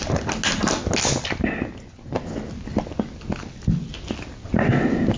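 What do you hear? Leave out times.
Cooked lobster shell being cracked and pulled apart by hand.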